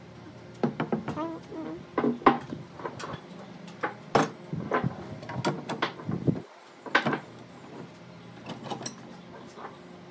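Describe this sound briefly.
Irregular knocks and clatters of wooden parts and hand tools being handled and set down, some with a brief ringing tail, in uneven clusters with short pauses between them.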